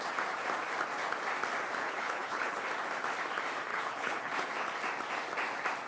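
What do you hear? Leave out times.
A room full of people applauding, many hands clapping steadily.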